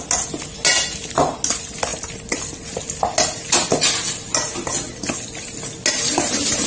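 Metal spoon stirring wet minced raw buffalo meat and blood in a stainless steel bowl, with irregular clinks and scrapes of spoon against bowl throughout.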